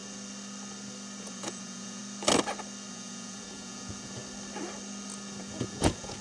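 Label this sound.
hum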